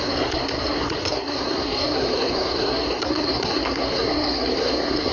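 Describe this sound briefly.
Steady high-pitched insect chorus holding one pitch.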